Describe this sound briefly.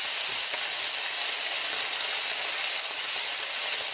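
Pork and king oyster mushroom sizzling on a round Korean barbecue grill plate: a steady, even hiss of fat frying. A few faint clicks come from metal tongs touching the plate as the meat is turned.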